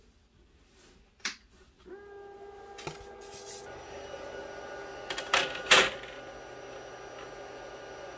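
Glowforge laser cutter's glass lid being lifted and a plywood board set down on its honeycomb bed: a few clicks and knocks, the loudest about six seconds in. Under them a steady machine hum with several pitches sets in about two seconds in.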